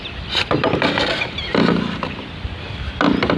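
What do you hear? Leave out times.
A string of sharp knocks and clatters from hard plastic sprinkler pipe fittings being handled against a pile of black plastic sprinkler pipes.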